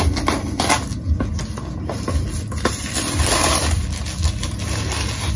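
Packaging of a heavy box set being worked open at one corner by hand: a few light taps and scrapes, then a longer rustling tear about three seconds in.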